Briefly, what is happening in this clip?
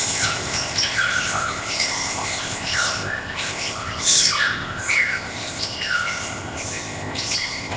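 Busy chorus of a feeding flock of Swift Parrots, mixed with Little Lorikeets and Noisy Friarbirds: many short, high chirps and calls overlapping without a break.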